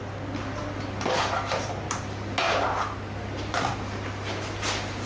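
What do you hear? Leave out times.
Kitchen clatter: scattered light knocks and clicks, about eight of them.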